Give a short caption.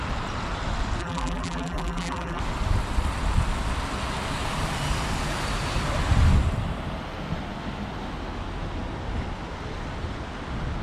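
City street traffic noise.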